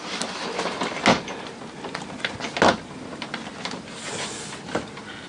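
Folding shower door moving in its track, with two sharp clacks about a second and a half apart and a softer knock near the end, over faint rustling and sliding.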